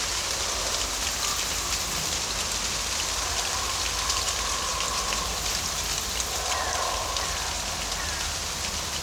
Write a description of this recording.
small microphones in the branches of shivering aspen tree